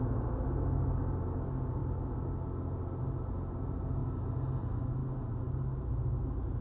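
Low rumble of a departing MBTA commuter train's diesel locomotive, slowly thinning out as it moves away. A steady low hum carries on underneath.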